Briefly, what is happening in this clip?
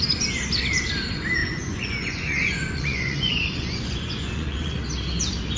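Birds chirping and singing: many short, quick chirps and trills throughout, over a faint low steady hum.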